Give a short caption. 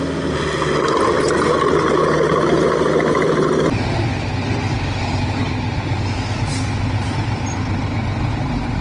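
Diesel engines of a bulldozer and dump trucks working.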